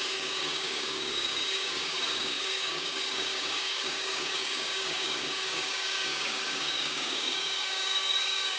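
Hamilton Beach electric hand mixer running steadily with a constant whine, its beaters whipping instant coffee, sugar and hot water into a thick foam. Near the end it is switched off and winds down, the whine falling in pitch.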